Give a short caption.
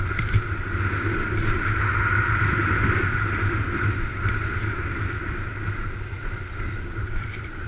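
Wind rushing over a helmet-mounted action camera's microphone, with skis hissing and scraping on packed snow.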